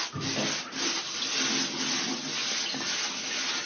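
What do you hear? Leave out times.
A paintbrush scrubbing concrete-contact primer onto a rough wall: a steady scratchy rubbing.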